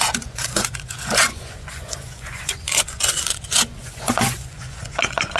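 Gritty scraping of a trowel blade and gloved hands on the dirt-caked ceramic lid of a buried urn as it is worked at; the lid is stuck, sealed to the rim over time. Near the end comes a quick run of sharp clicks and short squeaks as the lid is twisted against the rim.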